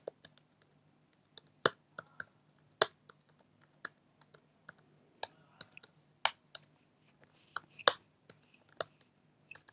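Computer keyboard being typed on: single, irregularly spaced keystroke clicks, some a fraction of a second apart and some more than a second apart, against a very quiet room.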